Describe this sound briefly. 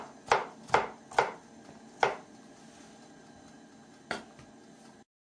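Kitchen knife dicing potato on a plastic cutting board.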